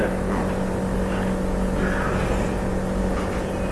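Steady low hum with a constant background noise floor, unbroken and without any distinct events.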